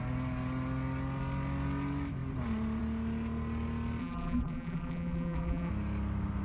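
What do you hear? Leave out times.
Naturally aspirated 3.0 L V6 (VG30DE) of a 1991 Nissan 300ZX, heard from inside the car under hard acceleration.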